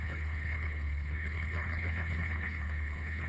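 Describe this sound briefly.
SYM Quadlander 300 ATV engine running while riding.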